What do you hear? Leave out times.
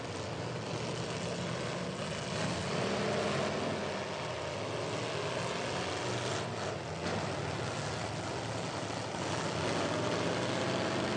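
Several demolition derby trucks' engines running hard and revving together.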